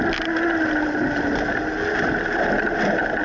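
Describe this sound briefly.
Steady rush of wind and water along a sailboat's hull as it sails hard under spinnaker, heeled far over in a gust, with a few sharp knocks from the boat now and then.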